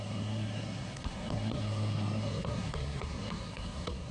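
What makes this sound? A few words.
hammer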